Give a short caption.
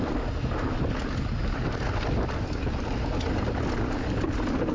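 Wind rushing over the camera microphone as an e-mountain bike rides fast down a rough dirt trail, with steady tyre rumble and a few short knocks from the bike over bumps.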